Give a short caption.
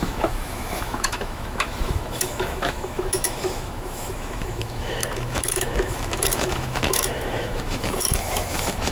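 Hand wrench tightening a bolt on a motorcycle's windshield mount bracket.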